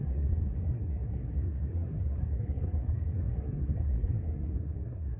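Steady low rumble of a tour bus's engine and tyres on the road, heard from inside the passenger cabin while it travels at highway speed.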